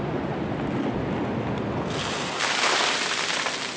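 A large load of water dumped from above onto a person and the pavement: a loud rushing splash that starts about halfway through and keeps going to the end, after a low steady rushing noise.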